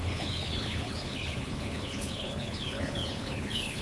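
Small birds chirping and twittering in quick short calls, many overlapping, over a steady low background hum.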